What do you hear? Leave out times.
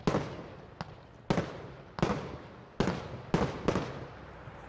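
Aerial fireworks display.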